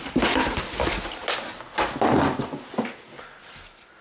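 A cardboard box being handled: a string of knocks, scrapes and rustles, the loudest a scraping rustle about two seconds in.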